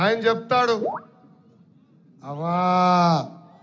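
A man's voice amplified through a public-address system, delivering a rally speech in short loud phrases, with one word drawn out and held for about a second.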